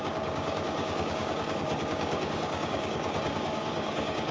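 Red Toyota domestic sewing machine running steadily at speed, its needle stitching through fabric in a rapid, even rhythm.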